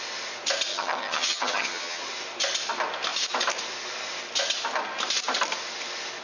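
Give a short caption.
Automatic syringe labeling machine running.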